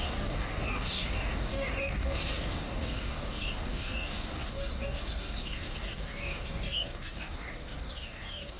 La Faute-sur-Mer, France - Eurasian Blackcap
Here, 29 persons died because of a terrible tempest called Xynthia. All houses were destroyed. Now the place is a golf.
You can here the very excited Eurasian Blackcap, the Eurasian Hoopoe (hou-hou-hou) and the Zitting Cisticola (zzi zzi zzi...).